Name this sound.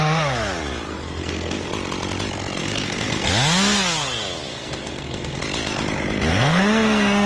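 chainsaw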